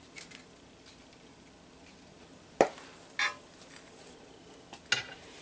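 Light metallic clicks and clinks as a steel wire rope thimble and ferrule are handled and fitted into a cable loop by hand. The sharpest click comes about two and a half seconds in, followed by a few lighter ones.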